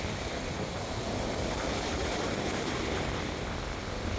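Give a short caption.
Waves breaking and washing up a sandy beach.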